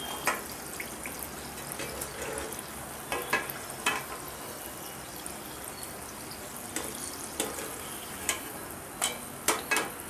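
Hot oil sizzling steadily as bedmi puris deep-fry in a kadhai, with scattered light clicks of a wire skimmer against the pan as the puris are turned and lifted out.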